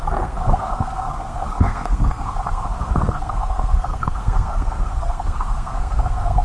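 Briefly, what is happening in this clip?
Stream water heard through an underwater camera's housing: a steady, muffled gurgling rush with a low rumble and scattered small clicks and knocks.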